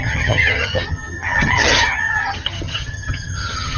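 Rooster crowing, one long drawn-out call that slowly falls in pitch, with a sharp knock about two seconds in.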